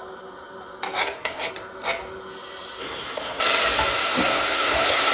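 A few light scrapes and clicks of a utensil against a bowl and stainless steel pot, then, about three and a half seconds in, a sudden loud steady sizzle as chopped onion and garlic fry in hot olive oil.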